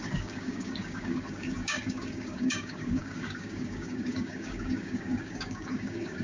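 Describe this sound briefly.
Beef curry bubbling and popping at a hard boil in a pan.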